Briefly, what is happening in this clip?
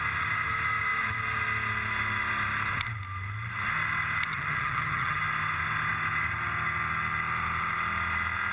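Motorcycle engine running at road speed under heavy wind and road noise on the onboard microphone, its note shifting as the throttle changes.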